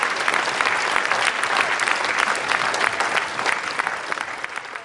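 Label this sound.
audience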